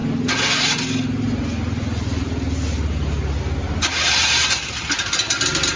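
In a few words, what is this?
generator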